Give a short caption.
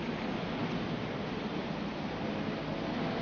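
Steady rushing noise of a car driving or road traffic, growing slightly louder.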